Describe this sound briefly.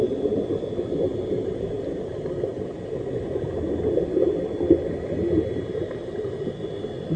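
Muffled underwater bubbling and gurgling of air streaming out of air-fed sea-walk helmets, picked up underwater.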